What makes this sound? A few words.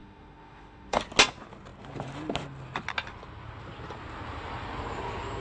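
hand tools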